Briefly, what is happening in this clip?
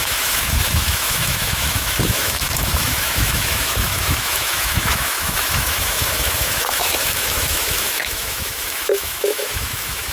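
Steady sizzling of chicken frying in a steel pan over a high-pressure propane burner, with clusters of clatter and crackle a few times as frozen stir-fry mix and peas are tipped in and stirred. Wind rumbles on the microphone.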